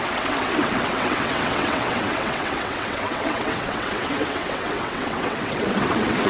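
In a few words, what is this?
sea waves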